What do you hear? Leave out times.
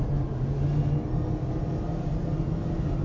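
The four Mercury Racing 450R outboard engines of a power catamaran are running under hard throttle as the boat accelerates through about 18 to 27 mph. The engine note climbs slowly.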